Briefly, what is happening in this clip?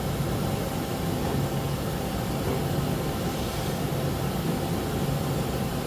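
Steady low machine hum with an even hiss, no distinct knocks or clicks: the background running noise of shop machinery.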